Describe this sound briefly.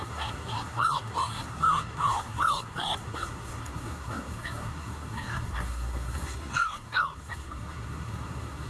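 Saint Bernewfie puppies (Saint Bernard × Newfoundland cross) whimpering and yipping.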